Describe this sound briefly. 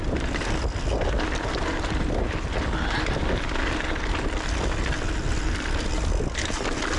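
Wind buffeting the camera microphone as a 2021 Santa Cruz 5010 full-suspension mountain bike rolls down a rocky dirt trail. Knobby tyres hiss over dirt and rock, and there is a running rattle of frequent sharp clicks and clatter from the bike.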